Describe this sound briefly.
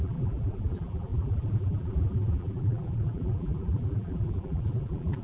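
Steady low rumble of an Airbus A350-900's Rolls-Royce Trent XWB engines and the airflow over the airframe, heard inside the cabin on final approach.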